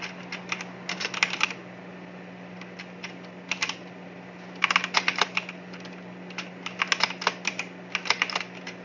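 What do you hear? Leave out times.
Typing on a mechanical keyboard.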